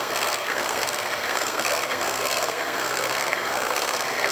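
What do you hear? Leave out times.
A few light knocks.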